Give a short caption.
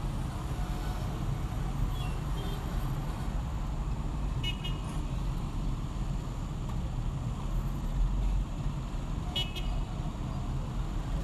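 City road traffic: a steady rumble of car and motorcycle engines.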